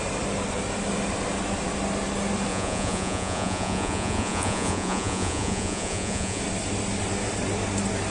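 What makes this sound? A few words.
tractor engine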